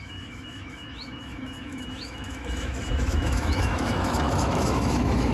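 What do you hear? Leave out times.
Level crossing warning alarm sounding a rapid pulsing high tone while the road lights flash, with a van driving over the crossing.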